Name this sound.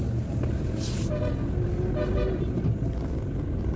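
vehicle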